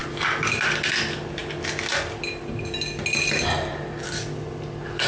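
A bell pepper's core and seeds being broken out by hand over a ceramic plate: a scatter of small crisp snaps and taps. About two and a half seconds in there is a brief ringing clink from the plate.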